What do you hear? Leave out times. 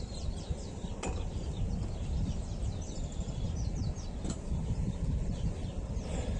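Outdoor ambience: wind buffeting the microphone in uneven gusts, with faint bird chirps now and then and a few sharp clicks.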